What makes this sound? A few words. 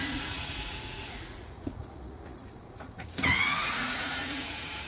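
power screwdriver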